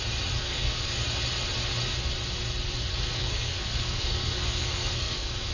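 Aerosol spray can hissing in one continuous, unbroken spray, with a low rumble underneath.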